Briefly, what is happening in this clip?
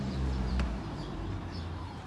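Wild birds chirping in quick short calls.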